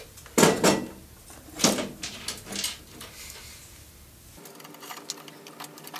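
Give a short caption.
Hands handling bare copper ground wires in a metal electrical box: a few scattered clicks and rustles.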